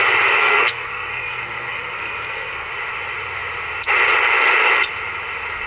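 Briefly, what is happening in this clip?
Static hiss from a small AM/FM kit radio's speaker as its tuning knob is turned between stations.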